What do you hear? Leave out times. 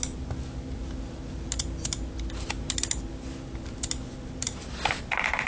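Typing on an Ikki68 Aurora mechanical keyboard with MT3-profile keycaps and lubed, filmed Gateron Black Ink v2 linear switches, in a polycarbonate case with aluminium plate, PE foam and tape mod.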